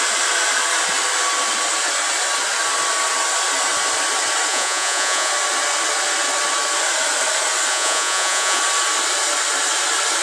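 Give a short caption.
Handheld hair dryer running steadily, blowing on a wet dog's coat: an even hiss with a faint steady whine under it.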